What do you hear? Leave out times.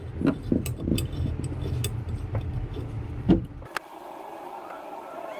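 Aluminium two-stroke engine crankcase halves and a finned cylinder being handled and set down on a workbench.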